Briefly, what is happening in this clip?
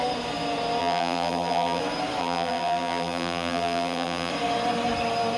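Bissell bagless upright vacuum cleaner running on carpet, a steady motor whine with a rushing airflow hiss, its pitch wavering slightly as it is pushed back and forth.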